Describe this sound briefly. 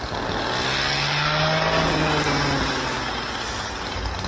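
An unseen train's drive sound from a rail line.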